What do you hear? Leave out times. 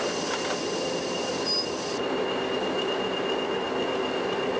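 Class 20 diesel locomotive D8188's English Electric eight-cylinder turbocharged engine running steadily, with a constant high turbocharger whistle over the engine noise.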